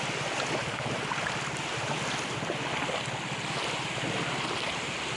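Small waves breaking and washing over a shallow sandy shore, a steady rush of surf, with wind buffeting the microphone.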